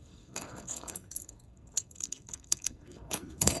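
Small metal costume-jewelry pieces (chains, bangles, earrings) lightly clinking and jingling against each other as a hand sorts through a tangled pile, a scatter of short irregular clinks.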